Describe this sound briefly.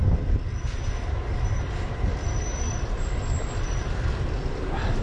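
Wind rushing over a handlebar-mounted camera's microphone as a fixed-gear bicycle rides through heavy city traffic, with engines and vehicle horns around it.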